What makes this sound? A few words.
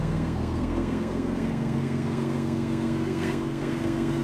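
outboard motor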